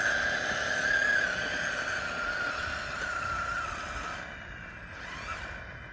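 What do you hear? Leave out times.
DXR2 radio-controlled model bulldozer running hard on loose gravel.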